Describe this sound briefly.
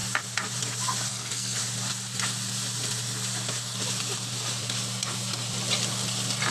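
Pork pieces sizzling in oil in a metal wok, with a spatula scraping and tapping against the pan as they are stirred. A steady low hum sits underneath.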